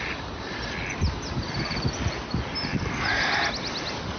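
Small birds twittering and trilling in high chirps, with two soft low thumps, one about half a second in and one about two and a half seconds in.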